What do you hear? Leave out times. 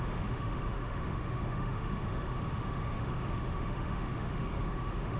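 Cabin sound of a 1991 VW Caddy Mk1 1.6 turbodiesel cruising steadily at about 130 km/h on a wet road: even engine drone with tyre and road hiss and a steady high whine.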